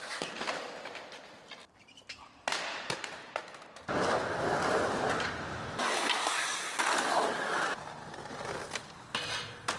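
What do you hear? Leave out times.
Skateboard wheels rolling on concrete, with sharp clacks of the board being popped and landing.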